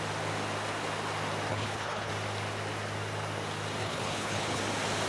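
Steady beach ambience: an even rushing noise with a low steady hum beneath it, unchanged throughout.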